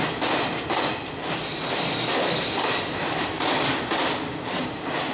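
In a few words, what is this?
train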